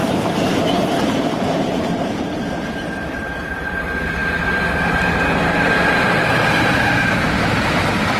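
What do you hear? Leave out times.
Class 56 diesel-electric freight locomotive (Ruston-Paxman V16) approaching and passing.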